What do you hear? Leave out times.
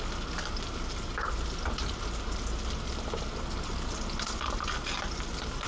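Slices of ham mettwurst frying in a small thin pan on a portable gas cooker: a steady sizzle with scattered sharp clicks.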